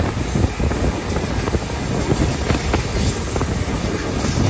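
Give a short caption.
Steady running noise of a passenger train heard from onboard, with wheel-and-rail rumble, irregular clatters and wind buffeting the microphone.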